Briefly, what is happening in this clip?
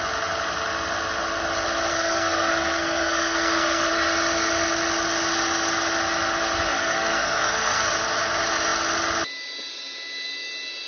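Small narrow-belt bench sander running steadily with a motor whine while a small workpiece is held against the belt.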